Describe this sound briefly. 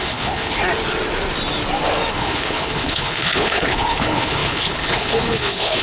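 Stinging nettle greens frying in a wok over a wood fire: a steady sizzle.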